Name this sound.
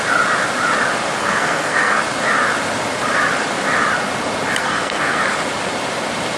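bird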